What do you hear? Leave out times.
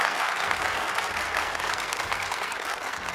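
Audience applauding: dense, steady clapping from a seated crowd that slowly dies away.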